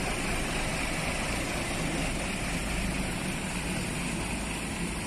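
Intercity coach's diesel engine running with a steady low rumble as the bus moves off slowly, heard from just behind it.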